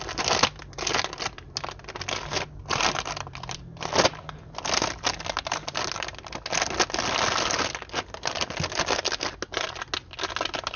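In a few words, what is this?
plastic bag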